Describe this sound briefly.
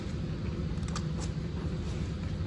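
Steady low rumble and hum of the tiled pool room, with faint rustling and a few soft clicks as a wet drysuit is pulled off the legs.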